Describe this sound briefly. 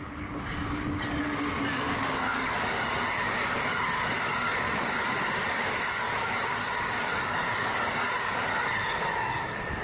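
Amtrak passenger train going by at speed.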